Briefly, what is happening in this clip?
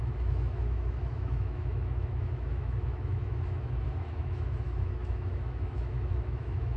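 Steady low rumble of a ventilation system with a faint constant hum, and a few faint clicks scattered through it.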